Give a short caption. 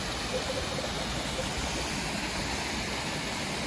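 Small mountain stream cascading over boulders.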